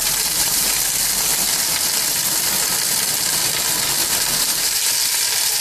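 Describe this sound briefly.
Dry-aged rump steak sizzling on the hot grate of a Severin electric steak grill, a steady fat-spitting hiss.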